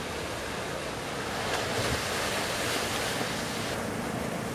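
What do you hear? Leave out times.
Waves breaking and surf rushing, with wind buffeting the microphone and a low steady hum underneath.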